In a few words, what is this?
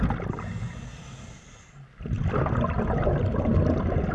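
scuba bubbles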